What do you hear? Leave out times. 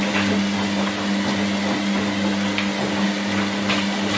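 Steady low electrical hum in a small room, with a few faint clicks.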